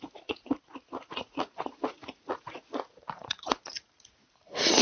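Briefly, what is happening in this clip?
Close-miked chewing of crunchy aged kimchi and thick, creamy stir-fried ramen, with steady wet crunches and mouth clicks. About five loud slurps of noodles break through at intervals.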